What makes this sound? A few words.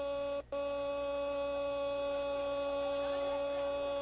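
commentator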